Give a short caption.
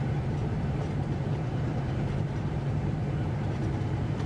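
Class 68 diesel locomotive running at a steady, unchanging note under power, heard from the train it is hauling, over the train's running noise.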